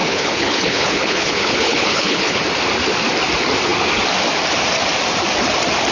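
Muddy floodwater rushing steadily down a swollen stream: a flash flood after heavy rain upstream.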